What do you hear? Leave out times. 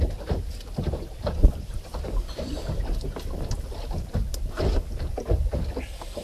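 Irregular knocks and scrapes of a knife filleting a whiting, the blade grating along the backbone, over a low rumble of wind on the microphone aboard a small boat.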